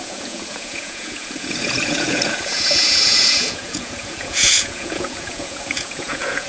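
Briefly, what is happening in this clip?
A scuba diver breathing through a regulator underwater, heard through the camera housing.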